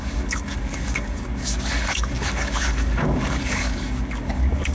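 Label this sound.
chewing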